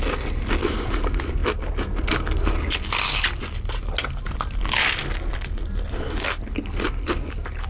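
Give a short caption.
Close-miked eating of crunchy hard-shell corn tacos.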